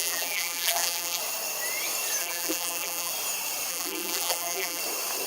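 Jungle ambience: a steady high drone of insects with short bird chirps now and then.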